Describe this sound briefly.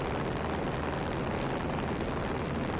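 MWfly B25L 150 hp aircraft engine and propeller of a BushCaddy R80.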